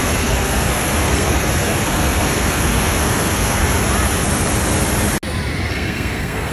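Steady roar of Niagara Falls: loud falling water with no rhythm. It cuts out for an instant just past halfway and comes back a little duller.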